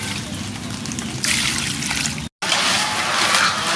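Water trickling and sloshing in an aluminium basin as live rice crabs are washed by hand, with small clicks of shells and hands against the bowl. The sound cuts out for a moment about two-thirds through.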